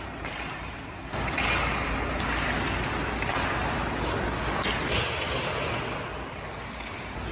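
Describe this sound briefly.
Ice hockey skates scraping and carving on rink ice, with about five sharp clacks of stick and puck.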